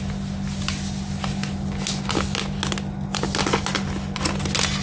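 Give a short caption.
Foil cat-food pouches crinkling as they are handled, in scattered bursts.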